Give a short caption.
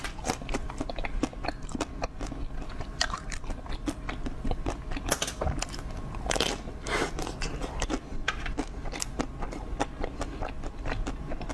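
Close-miked biting and crunching through frozen sweets: many quick, irregular, crisp crunches and cracks, with a few louder bites among them.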